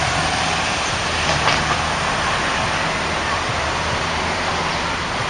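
Steady background noise: an even hiss with a low hum beneath it, and one light click about one and a half seconds in.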